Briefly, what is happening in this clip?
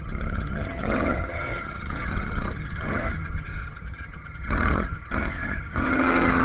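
Kawasaki KX250F dirt bike engine revving up and falling back again and again while ridden hard on a dirt track, with intermittent sharp knocks.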